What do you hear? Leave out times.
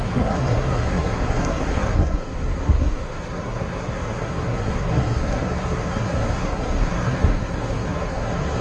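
Steady rumble and hum inside a Boeing 737-800 flight deck while it taxis at idle thrust, with a few short thumps as it rolls.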